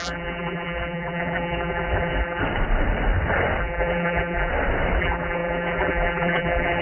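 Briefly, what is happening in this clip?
Shallow river water splashing and sloshing as people run and wade through it, with scattered sharp splashes.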